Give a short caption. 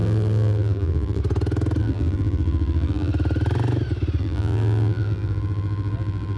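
Stock Can-Am DS250 ATV's single-cylinder four-stroke engine running loud at low speed under the rider's throttle.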